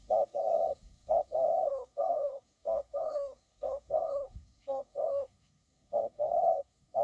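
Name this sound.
dove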